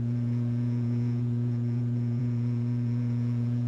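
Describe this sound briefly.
Fokker 50's Pratt & Whitney Canada turboprop engines at takeoff power, heard from inside the cabin right beside a six-bladed propeller: a loud, steady low drone that holds one pitch through the takeoff and initial climb.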